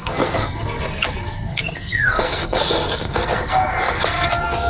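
A rooster crowing, with a short falling call about halfway through and a held note near the end, over a steady high insect drone. Short clicks and smacks of someone chewing a mouthful of rice eaten by hand.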